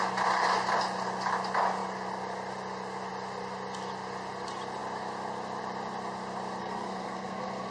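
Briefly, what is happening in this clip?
Steady mechanical hum of machinery running.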